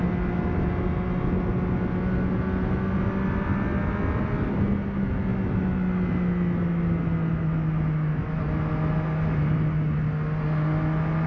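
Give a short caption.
Motorcycle engine pulling through the gears at road speed.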